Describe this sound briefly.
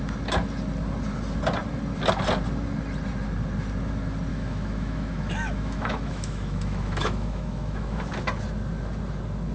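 JCB backhoe loader's diesel engine running steadily under load while it digs into the hillside, with irregular sharp clanks and knocks from the working bucket and soil and stones.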